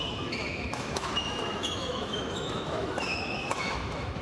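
Badminton being played in a sports hall: frequent short, high squeaks of court shoes on the floor and the occasional sharp crack of a racket hitting a shuttlecock, over a steady murmur of voices.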